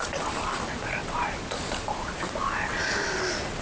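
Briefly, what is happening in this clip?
A woman talking in a whisper close to the microphone, the soft hissing consonants carrying most of the sound.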